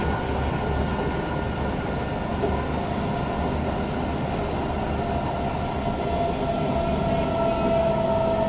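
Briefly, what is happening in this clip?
SMRT C151 train running, heard from inside the carriage: a steady rumble of wheels and running gear, with the GTO-inverter traction motor whine slowly falling in pitch as the train slows toward the station.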